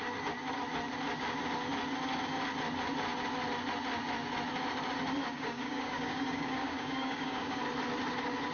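Electric blender motor running steadily, its blades grinding fresh garlic cloves and water into a paste; an even, unbroken whine that holds one pitch.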